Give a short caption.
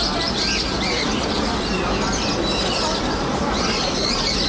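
Many birds chirping and twittering at once in a bird market, short scattered calls overlapping over a steady background din.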